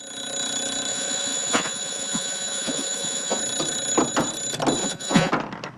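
Twin-bell mechanical alarm clock ringing steadily, then stopping shortly before the end.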